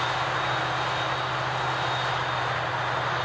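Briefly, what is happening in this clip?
Claas Jaguar self-propelled forage harvester running under load, chopping maize and blowing it through its spout into a trailer, with a John Deere 7R tractor running alongside. A loud, steady machine drone with a held hum, unbroken throughout.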